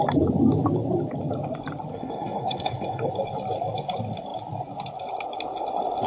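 Muffled underwater ambience: a dull low rushing with faint scattered clicks and crackles.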